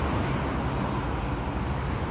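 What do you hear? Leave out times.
Outdoor urban ambience: a steady low engine drone over a wash of traffic noise.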